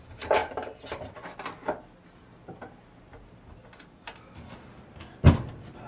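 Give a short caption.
Large glass jars and their lids being handled, with scattered knocks and clinks of glass.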